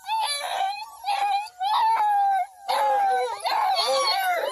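Bluetick-beagle cross hound puppies yelping and howling, a run of high wavering calls, some short and some drawn out, coming thicker from about three seconds in.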